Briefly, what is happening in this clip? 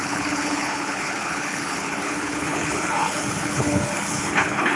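Diesel engine of a Komatsu PC200 hydraulic excavator running steadily as it digs earth and gravel.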